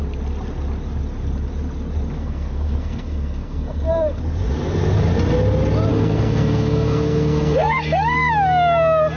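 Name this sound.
boat engine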